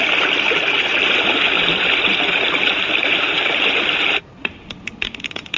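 A star projector's built-in speaker playing a white-noise track of rushing water like a stream: a steady hiss that cuts off suddenly about four and a half seconds in. Scattered sharp crackles of a fire-crackling track follow near the end.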